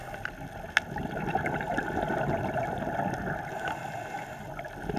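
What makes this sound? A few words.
scuba regulator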